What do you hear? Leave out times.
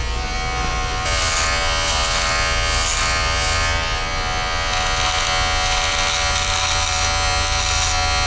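Electric beard trimmer buzzing steadily as it is run over the neck to trim in the beard neckline.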